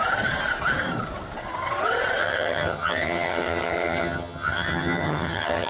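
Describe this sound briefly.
Traxxas Unlimited Desert Racer's brushless electric motor and drivetrain whining in four throttle bursts, the pitch climbing and falling with each, heard from a camera strapped to the truck.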